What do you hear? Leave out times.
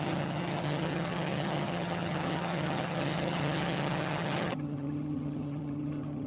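Hitachi EX8000-6 hydraulic mining excavator running: a loud, steady mechanical drone.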